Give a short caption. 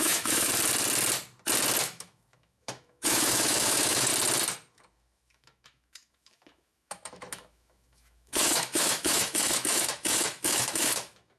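A power tool running in short rattling bursts, about six of them, each stopping suddenly. It is driving a threaded part in and out on thick assembly lube to burnish tight, mismatched threads. Faint handling clicks come between the bursts.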